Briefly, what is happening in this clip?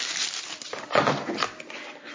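Packaging crinkling and rustling as items are handled and unwrapped.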